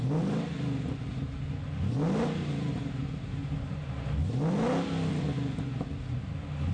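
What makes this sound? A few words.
car exhaust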